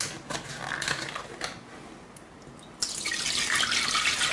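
A few light knocks, then from about three seconds in a steady stream of milk pouring from a carton into a stainless steel saucepan.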